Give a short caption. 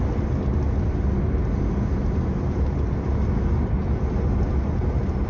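Steady low rumble of a Mercedes truck's engine and road noise, heard inside the cab while driving, with no change in pitch or level.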